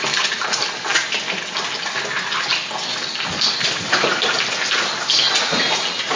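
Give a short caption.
Duck eggs frying in hot oil in a frying pan: a steady sizzle with many small crackling pops and spits.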